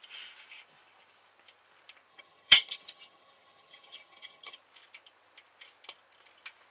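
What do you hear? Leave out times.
Plastic model parts being snipped off a kit sprue with sprue cutters.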